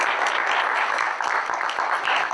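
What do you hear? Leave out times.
Audience applauding.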